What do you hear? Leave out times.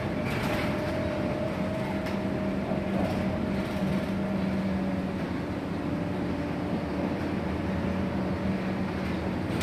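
City bus heard from inside the cabin: the engine and driveline drone with a steady whine while the bus is moving.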